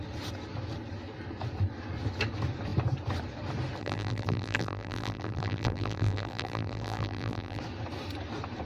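A cloth rubbing and wiping over the plastic pulsator plate and around the agitator shaft of a top-loading washing machine, with scattered light clicks and knocks over a low rumble, while rust and mud are cleaned off the seized shaft.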